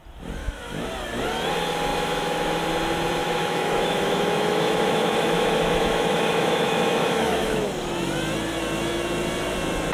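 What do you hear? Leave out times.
Jungheinrich TFG 320s LPG forklift's engine running and rising in pitch as the truck drives up over block paving, with rattling in between. After a brief break, the engine runs at steady raised revs to drive the hydraulics extending the triplex mast.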